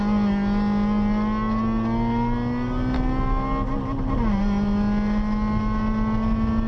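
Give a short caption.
1997 Acura Integra GS-R's 1.8-litre VTEC four-cylinder, fitted with a cold-air intake and full exhaust, heard from inside the cabin under hard acceleration on track. The revs climb steadily and drop sharply at each gear change, several times over.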